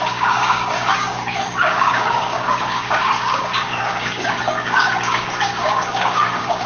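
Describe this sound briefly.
Aquarium water trickling and splashing steadily, with a steady low hum underneath.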